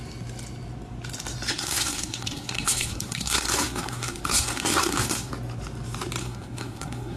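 A foil trading-card pack being torn open and crinkled by hand: a run of crackling and tearing from about a second in to about five seconds in, loudest in a few sharp rips near the middle.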